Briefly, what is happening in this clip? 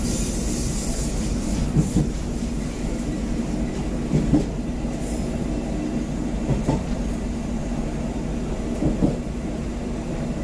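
Passenger train carriage running along the rails, heard from the rear of the train.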